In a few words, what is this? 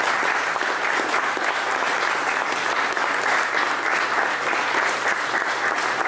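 audience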